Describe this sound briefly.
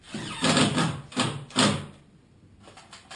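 Rigid foam insulation board being handled and pushed into place.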